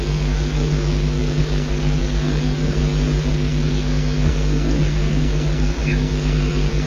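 Steady low electrical hum with an even hiss, a constant mains-type hum on the audio line. A faint short high note sounds once about five and a half seconds in.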